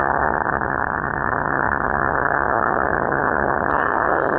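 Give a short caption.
Propane wok burner flame and the searing wok, heard as a steady, deep, muffled rushing roar with no high end, the sound slowed down along with the slow-motion footage.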